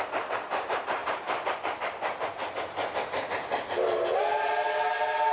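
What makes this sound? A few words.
steam locomotive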